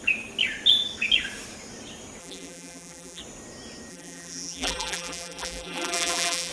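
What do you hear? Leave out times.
Birds chirping in short, scattered calls over a steady high insect drone.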